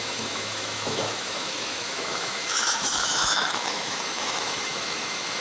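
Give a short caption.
Dental surgical equipment during guided implant drilling with a 20:1 contra-angle handpiece, heard as a loud steady hiss. A few short hissing spurts come first.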